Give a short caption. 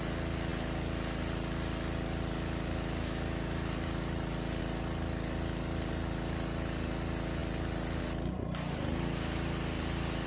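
Petrol pressure washer engine running steadily under load.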